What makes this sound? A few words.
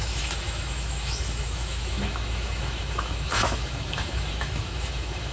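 click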